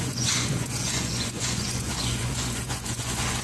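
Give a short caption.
Stick welding arc crackling and sizzling irregularly over a steady low machine hum.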